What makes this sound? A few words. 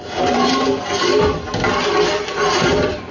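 spoon and pot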